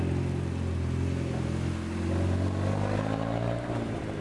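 A motor vehicle's engine running loudly close by, a low steady hum whose pitch dips slightly about three to four seconds in.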